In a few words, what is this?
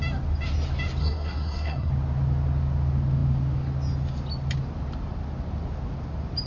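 waterfowl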